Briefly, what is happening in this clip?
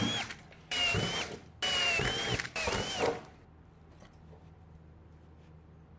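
Electric drill boring through the sheet-metal panel of an air-conditioner outdoor unit.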